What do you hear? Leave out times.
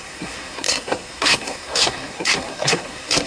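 Hand ratchet wrench clicking in short irregular runs, with tools and socket knocking against metal and plastic, as the tail lamp's retaining nuts are worked loose.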